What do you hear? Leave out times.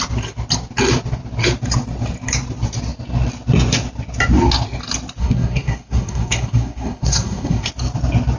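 A person chewing a mouthful of seasoned potato wedge, heard as faint, irregular small mouth clicks and smacks.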